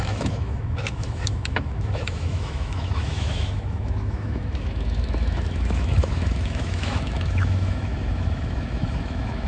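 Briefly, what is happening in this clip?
Small diaphragm pump running steadily with a low hum, sucking power steering fluid out of the reservoir through a hose into a bottle.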